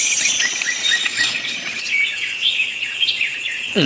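Birds chirping in a rapid run of short, high chirps, with a steady high tone joining about halfway through. Near the end a brief voice-like sound dips down in pitch and rises again.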